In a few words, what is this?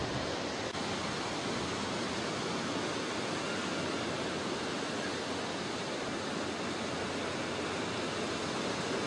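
surf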